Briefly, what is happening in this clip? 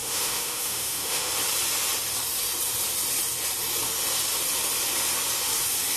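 Hand-held plasma cutter hissing steadily as its arc cuts through the steel of an old hydraulic-cylinder rod-end pin support.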